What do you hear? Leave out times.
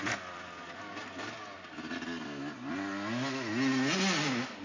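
Motocross bike engine revving up and dropping back again and again, its pitch climbing as it accelerates and falling as the throttle comes off.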